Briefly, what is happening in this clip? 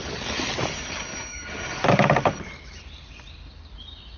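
Small electric RC crawler truck running, its motor and gears whining faintly under the noise of tyres over leaf litter and the forest ground.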